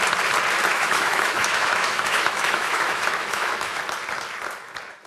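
Audience applauding steadily, fading down near the end and then cutting off abruptly.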